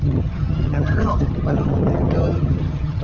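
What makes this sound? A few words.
wind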